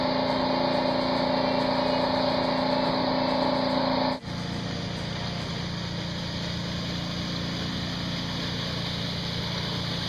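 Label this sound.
rushing water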